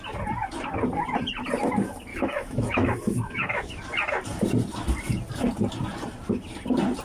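White Giant Polar quail calling in short, irregular clucks and chirps inside a wire cage, mixed with light clicks and rattles of the wire mesh as hands handle the birds.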